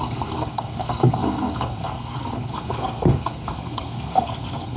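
Kitchen tap running in a thin stream into a steel sink: a steady splashing hiss. Two short, sharper sounds stand out over it, about one and three seconds in.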